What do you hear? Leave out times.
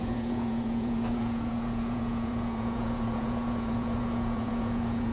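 1988 Heil 2-ton heat pump running in cooling mode, its compressor and condenser fan giving a steady hum over a constant whoosh of air.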